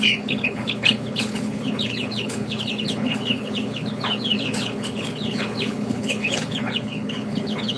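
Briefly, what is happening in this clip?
A brood of young chicks peeping continuously in rapid, high, downward-sliding cheeps.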